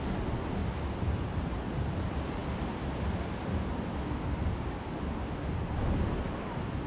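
Ocean surf washing in steadily, with wind noise on the microphone.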